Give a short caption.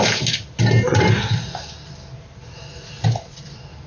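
Kitchen knife cutting through fresh apples, with apple pieces dropping into a glass jar: two main bursts of crisp cutting and clatter, and a couple of small clicks.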